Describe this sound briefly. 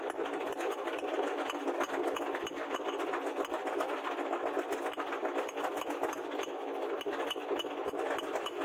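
Hand hammer working red-hot steel rebar on a steel anvil, amid a dense, steady clatter of small ticks.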